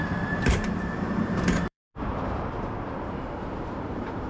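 Two sharp knocks about a second apart from handling a fifth-wheel trailer's exterior storage compartment door. After a momentary dropout, steady outdoor background noise follows.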